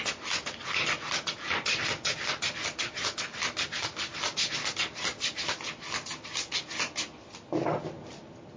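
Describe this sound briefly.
A tarot deck being shuffled by hand.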